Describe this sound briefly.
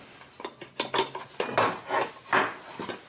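Steel parts and hand tools of a Bosch RA1181 router table clinking, tapping and rattling irregularly as it is assembled.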